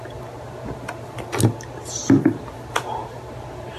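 Sharp, irregular clicks and taps from hands signing and striking each other, several strokes with the loudest a little past two seconds, over a faint steady hum.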